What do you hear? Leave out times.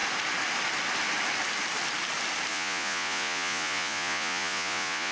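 Heavy downpour: dense rain falling steadily on a wet tiled porch, a concrete slab and tree foliage.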